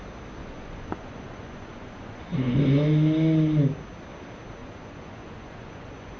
Sagres (Algarve)
Sagres. 2009/8/9. 9:08 a.m. Im trying to sleep with a snoring friend in the same room.